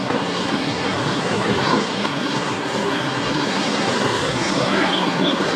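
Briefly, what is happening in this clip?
Semi-truck cab fully on fire, burning with a steady rushing noise and irregular crackling.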